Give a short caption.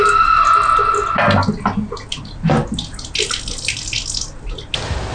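Water running from a kitchen tap into the sink in short spells, with clinks and knocks of dishes being washed and put down.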